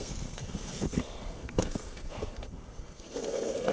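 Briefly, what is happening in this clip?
OSET 24.0 electric trials bike riding a rough forest dirt track: tyre and drivetrain noise with frequent rattles and knocks over a wavering whine.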